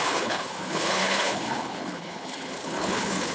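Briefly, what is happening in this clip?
Off-road rock crawler buggy's engine revving hard in repeated bursts as the buggy climbs a rock step, its pitch rising and falling several times. Spinning tyres and flying grit add bursts of noise.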